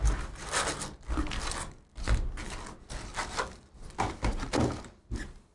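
Foil-wrapped trading card packs crinkling and rustling as hands lift them out of an opened cardboard hobby box and stack them, in a series of short irregular rustles with a sharper one near the end.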